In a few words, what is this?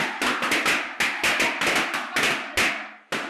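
balloon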